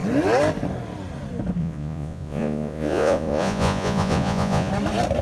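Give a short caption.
Lamborghini Aventador S's naturally aspirated V12 revving in several quick blips, its pitch rising sharply each time.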